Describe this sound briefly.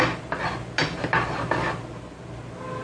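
Spatula scraping and knocking against a nonstick frying pan while butter is spread around it.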